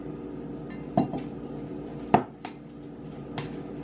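A spoon knocking and clinking against a mixing bowl while stirring sticky cookie batter: a few sharp, separate clinks, the loudest about halfway through.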